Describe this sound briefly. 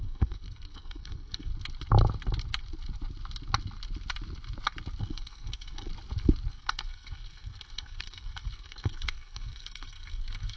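Water gurgling and sloshing over a low rumble.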